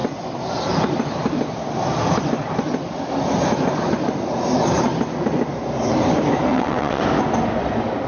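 An East Coast InterCity 125 (HST) running past: the Mark 3 coaches' wheels clatter rhythmically over the rail joints, and the trailing diesel power car comes by near the end.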